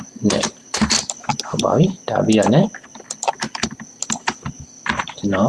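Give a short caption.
Computer keyboard and mouse clicks: short separate taps scattered between bursts of talk, with a faint steady high whine underneath.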